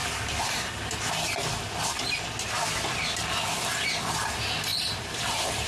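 A spatula stirring and scraping masala-coated mutton and potatoes in a metal kadai, with irregular clinks against the pan over a steady frying sizzle. This is the bhuna stage, where the spices are fried with the meat before water goes in. The sharpest clink comes a little under one and a half seconds in.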